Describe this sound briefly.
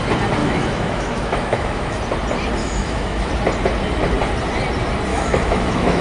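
E6 and E5 series Shinkansen, coupled as one 17-car train, pulling out of a station: steady rolling and running noise from the passing cars, with wheels clicking over rail joints again and again.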